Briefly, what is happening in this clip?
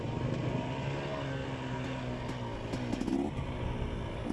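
KTM 250 dirt bike engine revving up and dropping back again and again, as the throttle is worked on and off through a race course.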